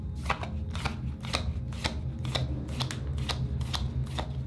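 Trading cards from a freshly opened Digimon booster pack being flipped through one at a time, each card giving a short, sharp snap or slide, about two a second.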